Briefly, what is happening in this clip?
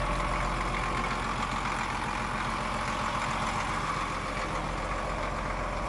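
Caterpillar D7F dozer's turbocharged six-cylinder diesel engine idling steadily.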